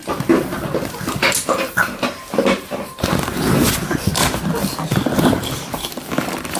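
A large dog making short, irregular noises, with scattered knocks and rustling throughout.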